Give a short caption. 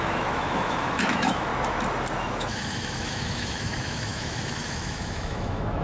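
Gas pump nozzle handled and pushed into a car's filler neck with a few sharp clicks.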